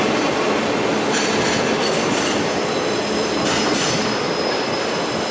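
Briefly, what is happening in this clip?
Steel wheels of a departing freight train of Hoki 1800 hopper wagons rumbling away and fading.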